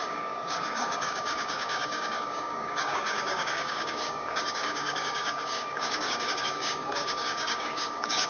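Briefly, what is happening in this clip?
Pencil scratching on sketchbook paper in bursts of quick, short strokes with brief pauses, drawing rows of small curved scales.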